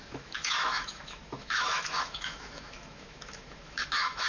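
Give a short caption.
Close-miked chewing of a mouthful of food.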